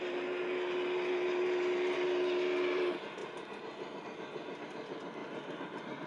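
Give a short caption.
Model steam locomotive's onboard sound system blowing its steam whistle in two long blasts.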